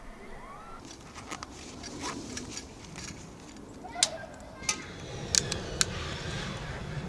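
Small metal candle lantern being opened and handled, then a few sharp clicks of a long utility lighter's igniter about four and a half to five and a half seconds in, followed by a soft hiss as the candle is lit.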